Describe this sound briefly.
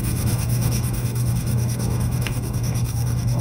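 Pencil shading on cereal-box cardboard: a soft, steady scratching of graphite strokes, over a steady low hum.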